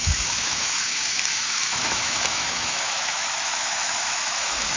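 Steady sizzling hiss with a soft low thump about a third of a second in.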